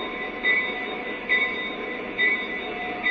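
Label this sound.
model train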